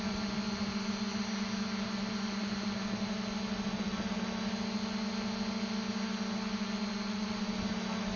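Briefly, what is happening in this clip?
A drone's electric motors and propellers whining steadily in flight, heard from its onboard camera: a strong low hum under a thin high whine, unchanging throughout.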